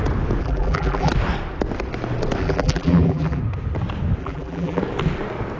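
Inline hockey play up close: a steady rumble of skate wheels rolling on the rink floor, broken by many sharp clacks and knocks of sticks and puck.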